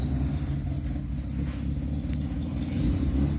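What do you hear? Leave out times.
Mazda RX-7's rotary engine running at low revs, a steady low exhaust note with small rises and falls in level.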